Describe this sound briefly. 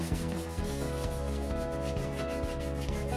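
Sandpaper and an abrasive pad rubbed by hand over a bare metal motorcycle lever, in rapid back-and-forth strokes that scrape steadily throughout.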